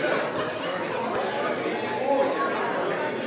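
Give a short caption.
Congregation greeting one another: many overlapping conversations at once, a steady hubbub of chatter.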